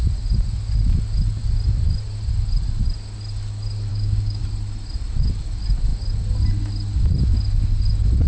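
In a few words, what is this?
cricket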